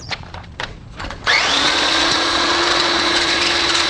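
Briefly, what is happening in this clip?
Cordless drill with a 3/8-inch bit drilling out a pilot hole in an aluminium tube fitting at high speed. It runs in short trigger spurts.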